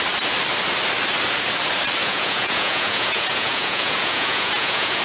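Steady, even hiss with no other sound in it, like line noise on a broadcast feed; a man's voice starts just at the end.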